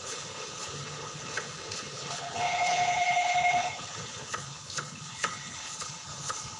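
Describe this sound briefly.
Sliced Sumenep onions deep-frying in a wok of hot oil: a steady sizzle with scattered small pops.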